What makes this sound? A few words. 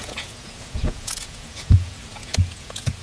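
vegetables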